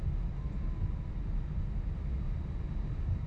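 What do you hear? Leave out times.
Steady drone of an Airbus A320-family airliner's jet engines and airflow heard inside the passenger cabin, a deep rumble with faint steady hums above it that does not change.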